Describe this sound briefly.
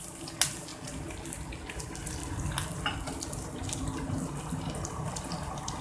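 Curry leaves and dry red chillies sizzling in hot coconut oil in a small tempering pan, a steady hiss full of scattered crackles and pops.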